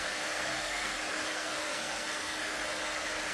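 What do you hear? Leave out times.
Hair dryer blowing steadily to dry wet watercolour paint, a constant rush of air over an even motor hum.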